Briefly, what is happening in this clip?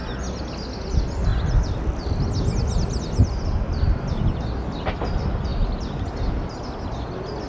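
Small birds singing and chirping over a steady background hiss.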